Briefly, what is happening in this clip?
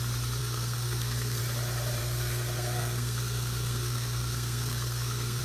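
Belt grinder running with a steady motor hum while a knife's handle scales are ground against the abrasive belt at the contact wheel.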